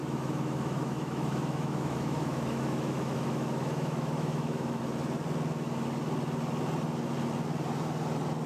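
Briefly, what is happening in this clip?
Liberty XL-2's four-cylinder Continental IO-240 engine and propeller at full takeoff power, heard from inside the cockpit. A loud, steady drone runs through the takeoff roll and lift-off.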